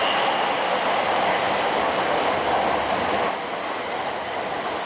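JR East E5 series Shinkansen bullet train pulling into a station platform, its cars passing with a steady rushing noise that eases a little about three and a half seconds in.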